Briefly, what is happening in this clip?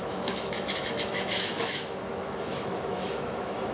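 A steady machine hum holding several even tones, like a motor running.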